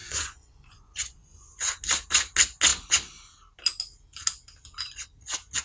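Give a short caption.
Light metallic clicks and clinks from a drill chuck being turned by hand, its jaws closing onto a steel Allen wrench.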